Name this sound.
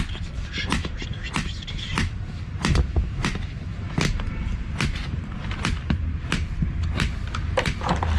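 utensil strikes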